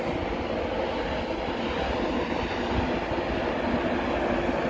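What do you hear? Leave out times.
LNER passenger train running along the main line through the station.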